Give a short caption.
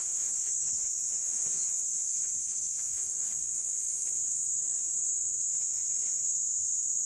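Steady high-pitched insect chorus.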